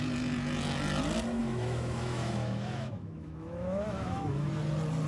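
Engines of off-road race trucks running hard as they race past on a dirt track, the pitch holding and then stepping to a new level several times.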